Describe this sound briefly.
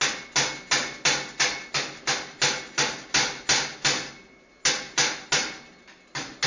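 Chipping hammer knocking slag off a fresh stick-weld bead on thin 2 mm steel plate.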